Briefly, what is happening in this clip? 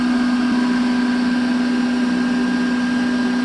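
Snapmaker J1 3D printer's motors running as the print bed and toolheads move.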